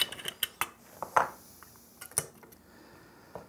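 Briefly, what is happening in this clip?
Metal parts of a Stanley jack plane clicking and clinking as the plane is taken apart and the blade is lifted off.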